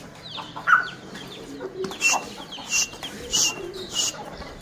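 Aseel chickens clucking, with chicks peeping in short falling chirps. Four short, sharp noisy sounds come in the middle.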